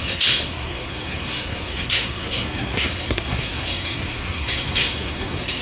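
Handling noise: four short rustles or scrapes, the first the loudest, over a steady low hum.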